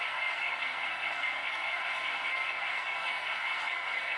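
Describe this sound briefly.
Sound-equipped HO scale model diesel locomotive idling steadily.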